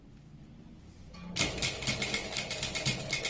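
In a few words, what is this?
sewing machine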